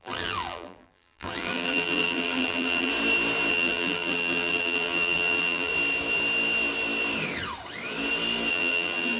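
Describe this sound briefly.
Electric pressure washer's motor and pump starting with a rising whine and running steadily under load, with the hiss of the water jet from a zero-degree nozzle.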